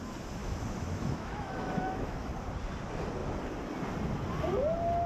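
Whitewater rushing and splashing around a round raft on a river-rapids ride, with wind on the microphone. About four and a half seconds in, a long, steady high note cuts in over the water and holds.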